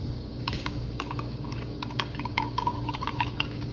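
A spoon stirring powder into water in a glass mug, clinking against the glass in quick, irregular little taps.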